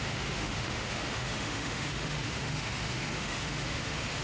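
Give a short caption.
Steady rain falling on a wet, puddled concrete driveway and garden foliage, splashing on the surface.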